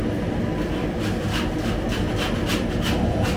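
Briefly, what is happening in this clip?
Loud, steady mechanical rumble of bakery machinery, with a scatter of sharp clicks and clatters over it.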